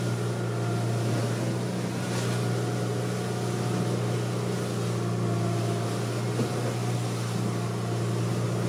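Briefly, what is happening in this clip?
Motorboat's engine running steadily under way, a constant drone, with wind and rushing water as it crosses choppy, wind-blown water.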